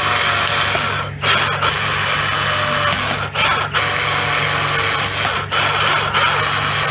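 Cordless drill running steadily as it bores a hole through a rubber gasket into an MDF disc, stopping briefly a few times.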